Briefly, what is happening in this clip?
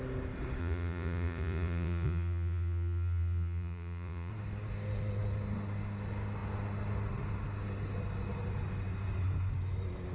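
BMW S1000R inline-four motorcycle engine running at steady cruising revs under a steady rush of wind.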